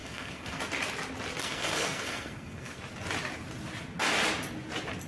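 Rustling of a plastic carry bag and crinkling of a cellophane-wrapped packet as items are pulled out and handled, in a few short bursts, the loudest crinkle about four seconds in.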